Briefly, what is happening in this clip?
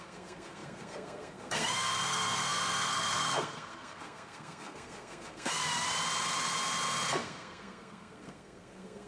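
Pneumatic drill with a countersink cutter countersinking rivet holes in aluminium aircraft skin.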